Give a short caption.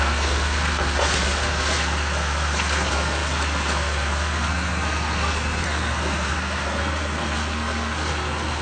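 Heavy diesel engine of earthmoving equipment running steadily with a deep drone, the pitch drifting slowly up and down, and a couple of sharp knocks.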